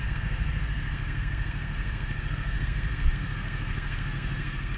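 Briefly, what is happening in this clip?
The 2015 Ducati Multistrada's twin-cylinder engine running at low town speed, heard from on the bike.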